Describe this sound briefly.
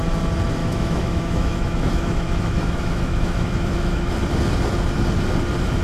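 BMW S1000RR inline-four engine running at a steady cruise, under heavy wind noise on the microphone.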